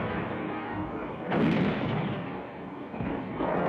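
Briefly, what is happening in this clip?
Gunfire and artillery explosions of a battle: a continuous din of shots and blasts.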